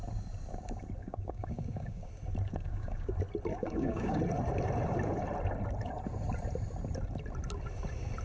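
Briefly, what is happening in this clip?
Underwater sound on a scuba dive: a steady low rush of water and current against the camera housing.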